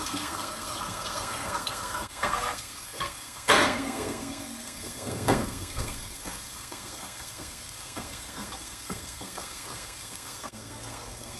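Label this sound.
water tap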